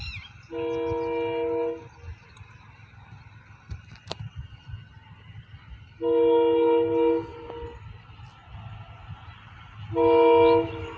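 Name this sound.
train horn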